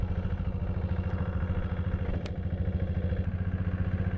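Royal Enfield Bullet fitted with a single-cylinder diesel engine, running steadily under way with an even, fast beat. A sharp click cuts through about halfway in.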